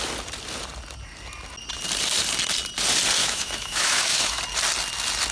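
Dry fallen leaves crackling and rustling as leaf litter is disturbed, in a few uneven bursts that get louder about one and a half seconds in.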